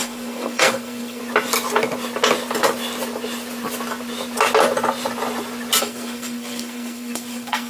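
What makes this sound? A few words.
metal parts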